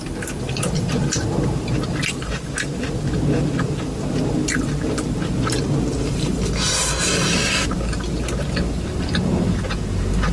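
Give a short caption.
Close-miked chewing of a crispy chicken sandwich, with frequent sharp crunches and mouth clicks.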